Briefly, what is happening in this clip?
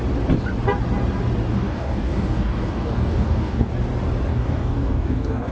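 Pickup truck engines running with a steady low engine note as the trucks roll slowly past.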